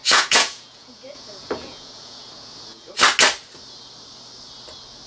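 Brad nailer firing nails into the glued joint of a pine panel frame: two quick pairs of sharp shots about three seconds apart, with a fainter knock between them.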